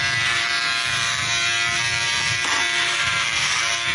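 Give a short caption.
Electric hair clipper switching on and buzzing steadily as it shaves long hair off a scalp.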